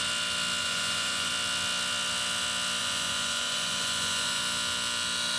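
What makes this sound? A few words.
grinder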